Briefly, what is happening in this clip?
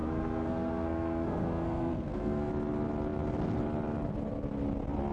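Motorcycle engine accelerating hard through the gears, heard from the rider's seat.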